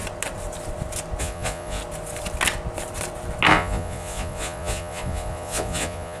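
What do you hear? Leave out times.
A deck of tarot cards being shuffled by hand: a run of quick, light clicks and rustles.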